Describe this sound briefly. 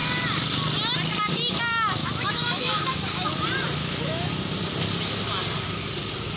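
Many schoolchildren's voices chattering and calling out.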